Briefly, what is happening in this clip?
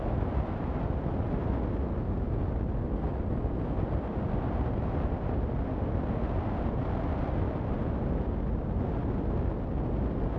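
Steady, loud rush of wind over the microphone of a camera mounted on a hang glider's wing in flight.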